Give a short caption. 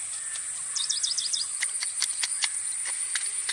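Outdoor field ambience: a steady high-pitched insect drone, with occasional bird calls.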